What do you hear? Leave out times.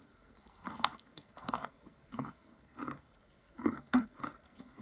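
Close-up biting and chewing of a soft, crumbly block of chalk: a steady run of short crunches and mouth clicks.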